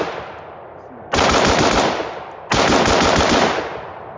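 Bushmaster AR-15 rifle fired from the hip: one shot, then two short rapid strings of several shots each as it is bump-fired. The strings die out after a few rounds: the bump fire is not running the way it normally does, which the shooter puts down to the 60-round magazine jamming.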